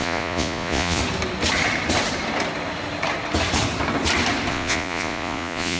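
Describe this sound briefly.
Automatic bottle filling and cap-closing line running: a steady machine hum with frequent short, sharp clacks as plastic bottles ride the conveyor and turn through the capping star wheel.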